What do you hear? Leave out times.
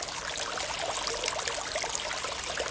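Water from a tiered terracotta fountain trickling and splashing steadily down over its saucers into the basin.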